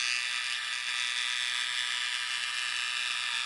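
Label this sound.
metal lathe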